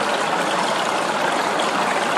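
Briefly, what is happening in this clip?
Steady, even outdoor background hiss with no distinct events.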